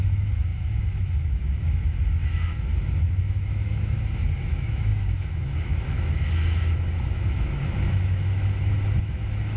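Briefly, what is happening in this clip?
Heavy low rumble of a car on the move, heard through a GoPro mounted on its front bumper: road and engine noise with wind buffeting the microphone.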